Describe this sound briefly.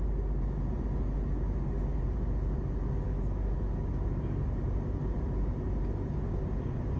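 Steady low roar of airflow and engines heard inside the cabin of an Airbus A321neo in flight, with a faint steady high whine over it.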